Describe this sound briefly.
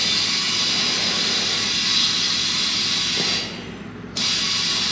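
Compressed air hissing steadily from an airline into a newly mounted Hoosier racing tire to push its bead onto the rim, the bead not yet seated.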